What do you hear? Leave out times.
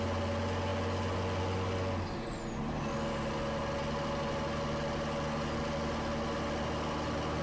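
1967 M35A2 cargo truck's turbocharged multifuel engine pulling through the gears, heard from inside the cab, with a high whine that climbs as the truck gathers speed.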